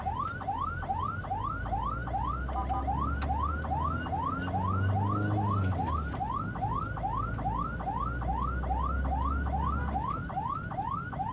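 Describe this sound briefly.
Ambulance siren on its yelp setting.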